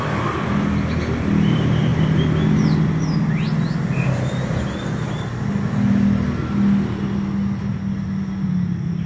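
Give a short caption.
Oriental magpie-robin, a young caged male, singing in short scattered chirps and whistled notes over a steady low rumble.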